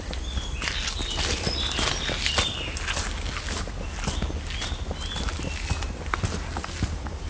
Camborne, Cornwall, UK - A Walk Down A Footpath
I took a walk in the Pendarves Woods and decided to record part of my journey. I used DPA4060 microphones and a Tascam DR100.